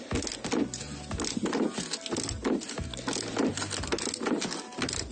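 Hand socket ratchet clicking in quick, uneven runs while it unscrews a front-fender mounting bolt.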